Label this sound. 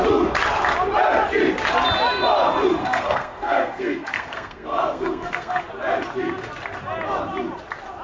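crowd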